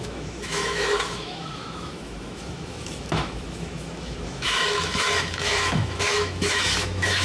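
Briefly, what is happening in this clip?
Cooked bacon pieces being sprinkled by hand over shredded cheese.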